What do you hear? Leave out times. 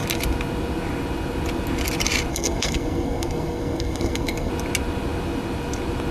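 Small clicks and taps of a model locomotive's plastic motor housing and parts being handled and fitted together by hand.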